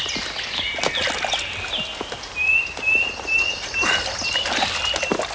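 Animal calls outdoors: short high chirps, with a quick regular run of them in the middle, over scattered knocks.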